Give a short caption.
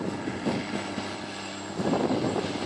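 Large articulated tractor's diesel engine running steadily under load, towing a disc harrow, with a thin high whine and occasional knocks from the implement.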